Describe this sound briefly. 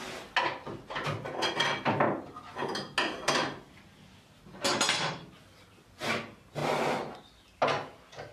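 Short, irregular scraping and rubbing strokes on wood, a dozen or so with pauses between them.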